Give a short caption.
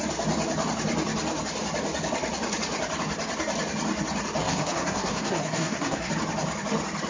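Motor- and V-belt-driven double-geared steel chaff cutter running steadily under load, chopping dry fodder stalks as they are fed in.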